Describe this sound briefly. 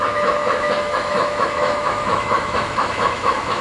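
Sound system of an O-scale Norfolk and Western steam locomotive model: rhythmic steam chuffing.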